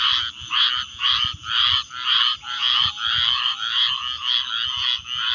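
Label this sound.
frog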